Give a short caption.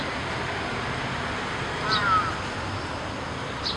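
Wild birds calling around a pond.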